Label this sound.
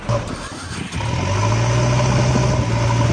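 engine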